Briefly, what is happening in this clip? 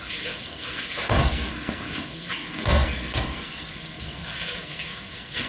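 Homemade slime being kneaded and squeezed in the hands.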